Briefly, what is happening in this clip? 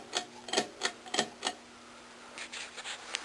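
Pull-chain switches of a Design House Neon ceiling fan clicking in quick runs as the fan is switched on and its neon light off.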